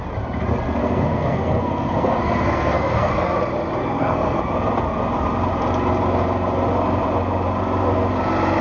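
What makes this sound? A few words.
ATV engine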